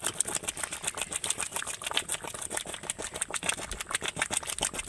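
Thick rice-and-lentil khichuri boiling in a wide pan, bubbling and popping in a rapid, irregular run of small pops.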